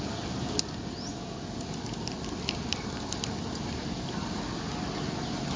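Outdoor background noise: a steady rumble and hiss with a few short, sharp clicks about half a second in and again around two and a half seconds in.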